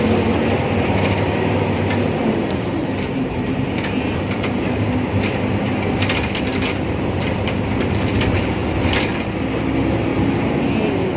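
Cabin noise inside a Transjakarta city bus under way: a steady engine and road rumble, with scattered clicks and rattles from the bus body and fittings, busiest between about three and a half and nine and a half seconds in.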